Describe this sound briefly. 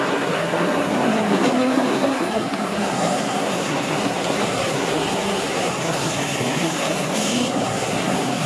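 International 9400i tandem-axle tractor's diesel engine running as the truck is driven off. Its pitch rises and falls several times as it pulls away, with a high whine that slowly falls in pitch.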